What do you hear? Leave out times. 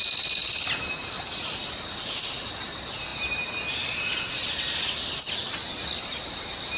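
Wild songbirds singing.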